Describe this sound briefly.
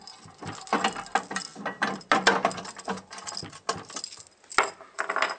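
The cabinet door of a BATM2 Bitcoin ATM being closed: a busy, irregular run of mechanical clicks, clunks and rattles.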